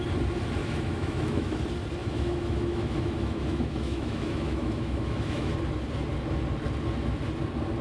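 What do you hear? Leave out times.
GE diesel locomotive working under load up a grade, heard from inside the cab: a steady engine drone mixed with wheel and rail noise.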